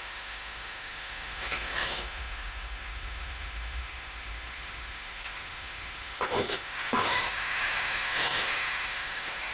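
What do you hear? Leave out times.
Shredded papaya and tiny shrimp sizzling in a hot metal wok, a steady hiss, with a metal spatula scraping and knocking against the wok as the food is stirred and scooped onto a plate.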